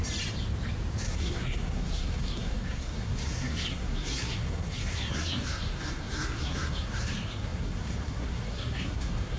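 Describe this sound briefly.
Juvenile European starlings calling almost continuously in rapid short chirps, over a steady low rumble. A few louder low thuds break in.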